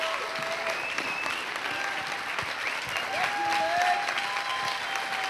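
Audience applauding, a steady spread of many hands clapping.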